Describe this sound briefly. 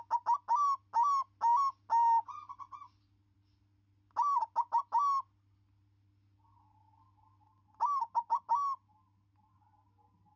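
Silver colour-morph zebra dove (perkutut) cooing.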